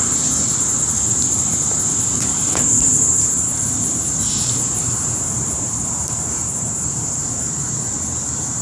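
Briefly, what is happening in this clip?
A steady, high-pitched chorus of insects trilling without a break.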